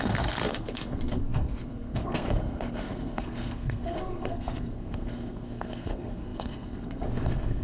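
Foil trading-card pack wrapper crinkling as it is torn open, dying away about half a second in, then soft faint rustling and flicking of baseball cards being handled and sorted.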